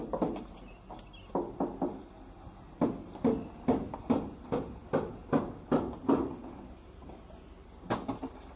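Footsteps on stone paving and steps, a steady walking pace of about two steps a second, pausing briefly near the end before two more steps.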